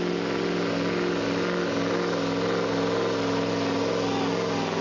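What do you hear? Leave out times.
Pickup truck engine held at high, steady revs under heavy load as the truck drags a weight sled down the pull track. The pitch stays nearly constant.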